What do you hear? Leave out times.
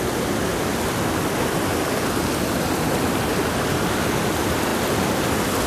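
Steady rush of a rocky mountain stream pouring over and between boulders.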